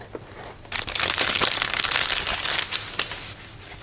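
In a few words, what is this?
plastic bag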